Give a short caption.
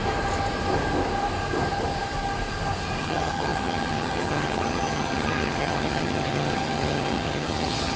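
Guangzhou Metro L5 (SFM37) linear-induction-motor train pulling into the station, its IGBT-VVVF inverter giving a whine of several steady tones over the rumble of the cars as it slows.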